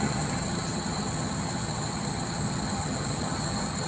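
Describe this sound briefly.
Crickets chirring steadily in two high, even tones over a steady low rumble.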